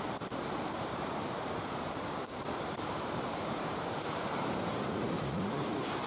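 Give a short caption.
Campfire burning with a steady rushing hiss and a few sharp wood pops.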